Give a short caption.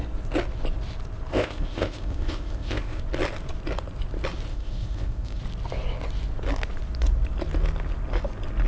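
A person chewing and crunching crisp fried galunggong (round scad), with many small, sharp crunches scattered throughout.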